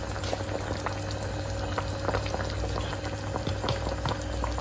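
Pork and potato stew boiling in an open pan: a steady bubbling with many small irregular pops over a low steady hum.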